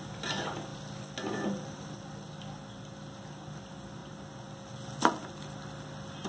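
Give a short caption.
Food frying in hot oil with a steady sizzle.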